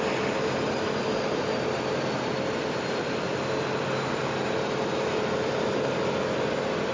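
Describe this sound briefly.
Aircraft engine noise on a flight line: a steady rushing roar with a faint high whine that slowly falls in pitch.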